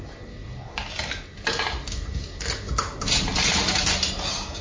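Light clinks and knocks of a small aluminium saucepan and a stainless-steel mixing bowl being handled, several short strikes scattered over a few seconds as warm water is poured into the bowl and the pan is set aside.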